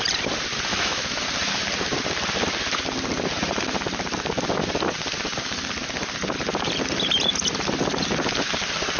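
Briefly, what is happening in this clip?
Sped-up outdoor sound of a walk on a seafront promenade, heard as a dense, steady crackle of many small clicks and hiss.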